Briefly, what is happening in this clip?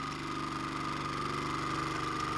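Single-cylinder diesel engines of two-wheel walking tractors running steadily while hauling loaded trailers through muddy rice stubble.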